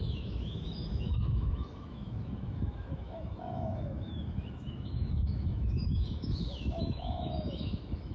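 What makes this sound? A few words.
dove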